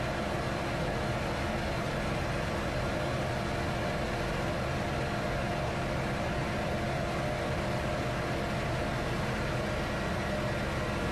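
Steady machinery hum with several constant tones over an even hiss, unchanging throughout, with no distinct tool or handling sounds.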